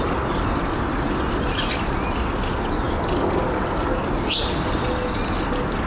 Balkon, Mittergasse, Aich, Österreich - Balkonaufnahme morgens
Ortsrandlage, Vögel, Wasser, Straße: B320, Solar-Wühltiervertreiber, H1n Zoom Handy Recorder, XY